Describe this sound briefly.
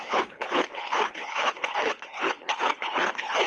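Close-miked chewing of crunchy crushed ice mixed with frozen fruit: a dense run of rapid crunches.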